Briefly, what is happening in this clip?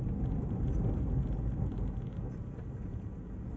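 Steady low rumble of a car driving slowly through town streets: engine and tyre noise heard from inside the cabin.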